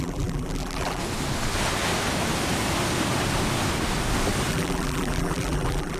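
Pacific surf washing over a boulder and pebble beach: a wave surges in about half a second in, a long rushing hiss of water over the stones that slowly eases off, over a low rumble of wind on the microphone.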